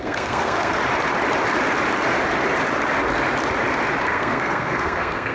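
Audience applauding: a dense patter of many hands clapping that starts about a third of a second in, holds steady and dies away near the end.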